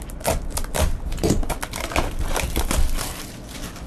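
Clear plastic packaging crinkling and crackling as a utility knife slits it open, with scattered sharp clicks and snaps.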